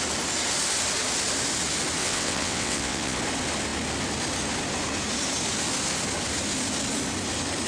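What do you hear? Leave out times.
Container wagons of a freight train rolling past at speed: a loud, steady noise of steel wheels on rail.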